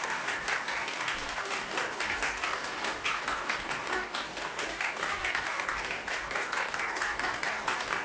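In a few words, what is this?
applause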